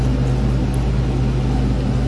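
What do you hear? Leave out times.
Steady low hum of room background, with a few sharp clicks of a metal spoon against a plastic bowl as ceviche is scooped out.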